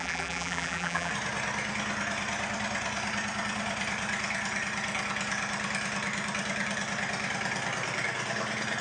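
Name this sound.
motorcycle engine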